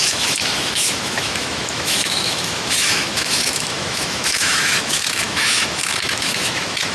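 Scissors snipping through folded paper along drawn lines: a run of short, irregular snips, with the paper rustling as it is turned between cuts.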